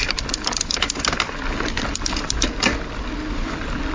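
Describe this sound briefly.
Mountain bike rolling over a rocky, loose-stone trail: tyres rumbling on the stones, with frequent sharp clicks and rattles from the bike. Wind rumbles on the microphone.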